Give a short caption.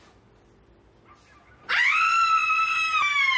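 A woman's long, shrill scream of outrage.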